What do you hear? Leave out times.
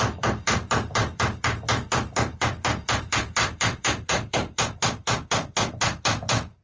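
Hammer striking rivets in a wooden dory's planking.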